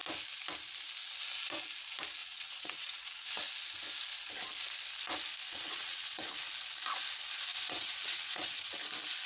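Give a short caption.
Fried rice with carrots sizzling in oil in a pan, stirred with a metal spoon.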